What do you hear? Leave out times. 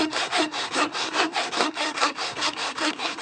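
Wooden frame bow saw cutting through a log with steady back-and-forth strokes, in a long run.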